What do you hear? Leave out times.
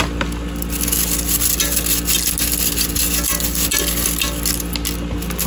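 Crisp tortilla strips crackling and pattering as they are scattered by hand onto food in a pot, a string of light irregular clicks over a steady low hum.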